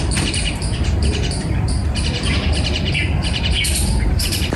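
Small birds chirping repeatedly over a low, steady background rumble.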